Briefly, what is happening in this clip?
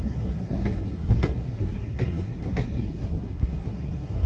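Diesel train running on the rails.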